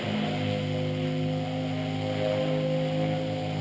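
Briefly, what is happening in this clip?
Blade 450X electric RC helicopter in flight, its rotor and motor giving a steady pitched hum.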